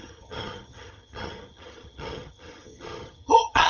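Heavy breathing, a soft breath about every 0.8 seconds. Near the end comes a short squeaky pitched sound, then a louder, sharper breath.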